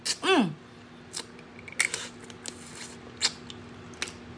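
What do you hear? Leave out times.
Boiled crawfish being peeled and eaten by hand.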